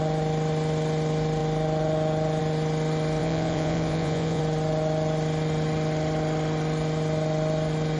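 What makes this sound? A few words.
hedge trimmer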